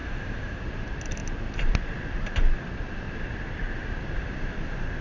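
Bicycle riding noise on a handlebar-mounted action camera: a steady hiss of rolling and distant road traffic, a quick run of light ticks a little over half a second in, and two sharp knocks about one and a half and two seconds in, the second the loudest.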